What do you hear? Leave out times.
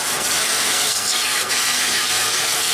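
Electric pressure washer motor running steadily with high-pressure water spray hissing.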